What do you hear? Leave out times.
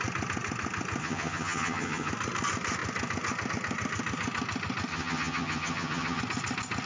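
Single-cylinder diesel engine of a two-wheel walking tractor running steadily with a fast, even chugging while it pushes and levels earth with its front blade.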